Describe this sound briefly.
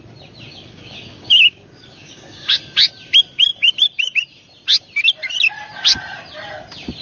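Sooty-headed bulbul (kutilang) calling: quick sharp chirps and short whistled notes in bursts, with brief pauses between.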